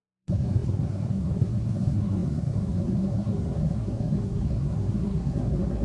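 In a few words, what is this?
rumble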